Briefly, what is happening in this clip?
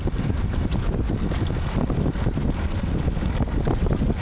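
Wind buffeting the microphone on a small boat under way, a loud, steady rumble mixed with the noise of the water.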